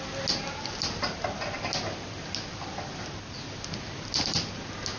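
Sharp little clicks and taps from European goldfinches pecking at crumbled broccoli on a person's palm: single taps a second or so apart, then a quick run of three about four seconds in, over near silence.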